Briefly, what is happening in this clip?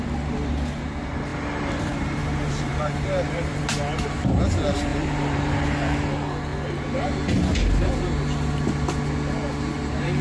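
A vehicle engine idling with a steady low hum, broken by a few sharp knocks and clatters.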